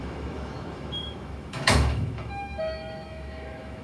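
A single heavy thump about two seconds in, followed by a metallic ringing of several tones that fades out over about a second.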